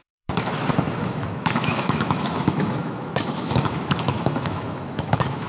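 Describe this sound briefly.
Volleyballs being hit and bouncing on an indoor court during practice: irregular sharp smacks over a steady hum of background voices.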